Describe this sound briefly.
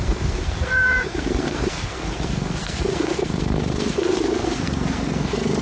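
Cat purring steadily as a hand strokes it, a low continuous rumble.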